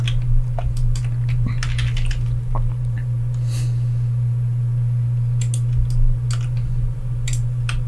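Computer keyboard keys and mouse buttons clicking in irregular clusters, over a steady low electrical hum.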